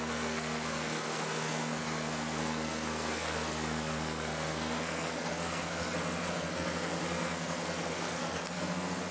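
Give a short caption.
Motorboat engine running steadily under way, over the rush of water churned up along the hull and in the wake, with brief splashes now and then.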